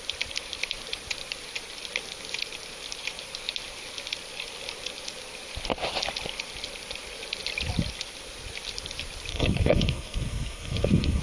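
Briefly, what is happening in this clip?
Underwater sound picked up by a snorkeller's camera over a coral reef: a steady crackle of small sharp clicks.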